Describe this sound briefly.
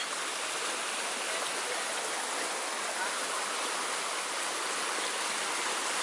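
Fast-flowing river rushing and churning over rocks: a steady, unbroken roar of water.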